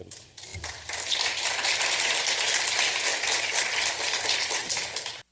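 Audience applauding, starting about half a second in and cut off suddenly near the end.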